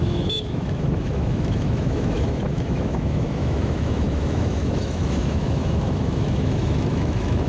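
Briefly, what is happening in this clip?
Steady wind rumble and engine noise of a motorcycle riding in traffic.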